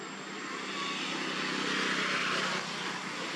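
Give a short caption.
Two motor vehicles passing in turn, each a rush of engine and tyre noise that swells and fades.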